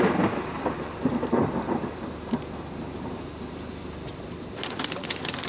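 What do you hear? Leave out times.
Thunderstorm.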